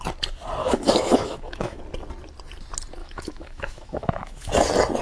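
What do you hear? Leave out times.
Close-miked eating of braised beef knee bone at double speed: a rapid run of wet chewing and biting clicks as meat and tendon are pulled off the bone, with several louder, longer smacks and sucks. There is a squish of gloved hands working the meat in sauce.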